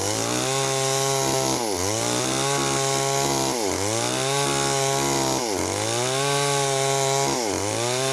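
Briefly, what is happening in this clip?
Stihl MS 381 two-stroke chainsaw ripping a meranti log lengthwise into planks under full throttle.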